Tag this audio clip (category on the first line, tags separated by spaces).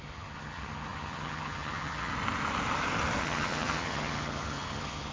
Sound effects > Vehicles
automobile outside vehicle car